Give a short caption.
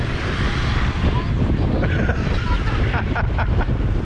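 Wind buffeting the microphone.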